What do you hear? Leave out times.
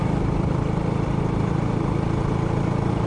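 Trailmaster Hurricane 200X mini bike's small single-cylinder four-stroke engine running at a steady speed under way.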